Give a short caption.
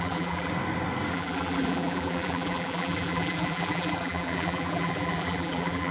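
Tracked stump grinder running steadily, its cutting wheel grinding a stump down into the soil. It makes a continuous engine drone with a steady high whine over it, loud and unbroken throughout.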